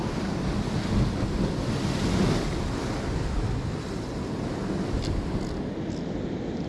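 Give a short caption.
Sea surf breaking and washing on the shore, with wind buffeting the microphone.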